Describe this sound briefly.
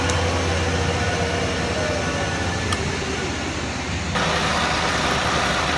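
Tormach PCNC benchtop CNC mill cutting aluminium, with the spindle running while drilling and milling.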